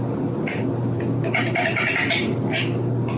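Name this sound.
knife on jar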